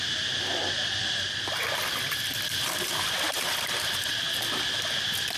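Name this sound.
water splashing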